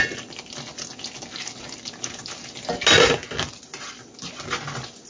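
A stainless steel cooking pot being handled: a knock of the metal lid at the start, then a spatula stirring thickened palabok sauce in the pot, with small scrapes and clicks and a louder clatter about three seconds in.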